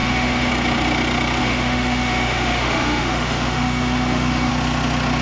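An engine running steadily at idle: an even hum that holds the same speed throughout.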